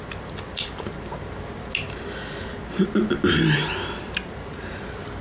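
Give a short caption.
Close-up eating sounds.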